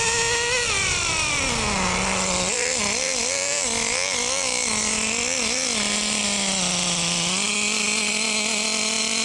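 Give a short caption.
Traxxas Jato 2.5 RC car's small nitro engine running loud, its pitch sweeping up and down again and again as it is driven and revved.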